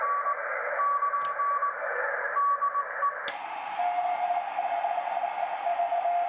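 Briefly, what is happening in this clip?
Morse code (CW) signal on the 80-metre amateur band coming from a communications receiver's speaker: a keyed beat-note tone of dots and dashes over steady band hiss.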